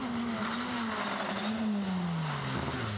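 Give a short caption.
Rally car engines at full throttle, revs climbing and dropping sharply with gear changes and lifts.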